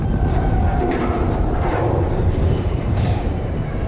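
Ropeway gondola running through the station: a steady low mechanical rumble with a faint whine, and bursts of clatter about a second in and again just after three seconds.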